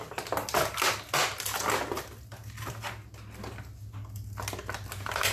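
Clear plastic action-figure packaging crinkling and crackling as it is handled, in an irregular run of crackles, the sharpest about a second in.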